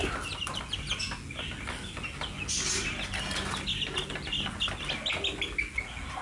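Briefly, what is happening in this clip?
A brood of fifteen-day-old chicks peeping continuously while pecking grain from a tray feeder, with many small sharp taps mixed in among the peeps.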